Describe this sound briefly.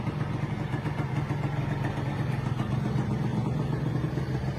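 Yamaha TZR125 two-stroke single-cylinder engine, fitted with an aftermarket racing exhaust, running steadily at idle.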